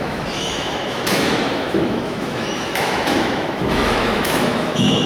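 A few dull thuds, about one every second and a half, over a steady low murmur of hall noise, with short high squeaks now and then.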